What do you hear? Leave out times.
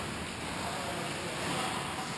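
Ice hockey play at close range.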